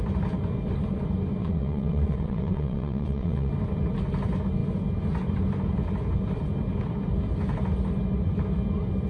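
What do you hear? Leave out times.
Cabin noise inside an Embraer 195 jet taxiing on the ground: a steady low rumble with a faint steady whine from the GE CF34-10E turbofans at taxi power, and occasional light rattles.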